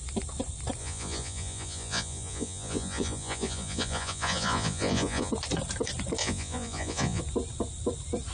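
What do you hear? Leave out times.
Domestic hens clucking softly as they gather at the coop door.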